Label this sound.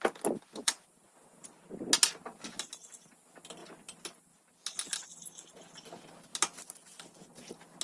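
taps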